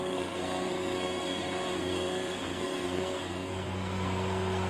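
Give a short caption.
Engine of a Gehl mini loader running steadily while its trencher attachment chews through soil.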